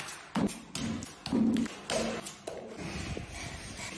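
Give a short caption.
A series of sharp knocks and thumps from drywall work, among them steel taping knives knocking and scraping against plastic buckets of joint compound.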